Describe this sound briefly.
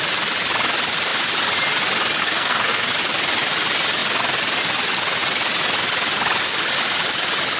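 Loud, steady, distorted roar from a giant outdoor DJ sound-system wall, overloading the microphone into an even noisy wash in which no tune or beat comes through.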